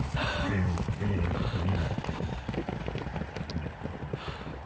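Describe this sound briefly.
Hooves of galloping horses and running cattle drumming on grass turf.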